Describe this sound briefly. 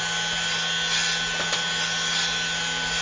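Corded electric hair clippers buzzing steadily while shaving hair close to the scalp.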